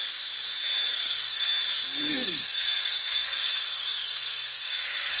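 Angle grinder running steadily with its disc grinding against a steel bolt held in locking pliers, cutting the end off the bolt to make a thread chaser. It makes a continuous high-pitched motor whine over a hissing grind.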